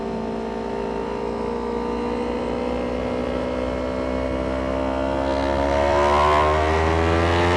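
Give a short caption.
Yamaha MT25's 250 cc parallel-twin engine running while riding.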